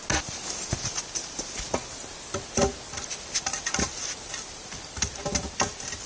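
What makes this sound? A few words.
hatchet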